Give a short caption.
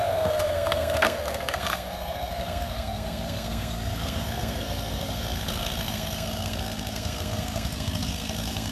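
STIHL MS 251 two-stroke chainsaw idling.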